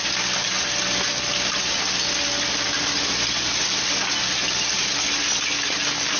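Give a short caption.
Liebherr R 950 Demolition excavator at work: its diesel engine runs steadily under a loud, constant rushing hiss, with many small crackles and clatters of debris throughout.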